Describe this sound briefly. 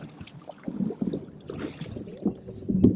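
Kayak paddle blades dipping and splashing in calm water, stroke after stroke, in an irregular series of short splashes.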